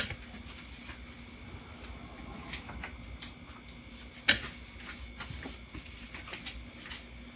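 Vinyl record sleeves and a loose plastic outer sleeve being handled, with faint rustling and a few light ticks and one sharp knock about four and a half seconds in.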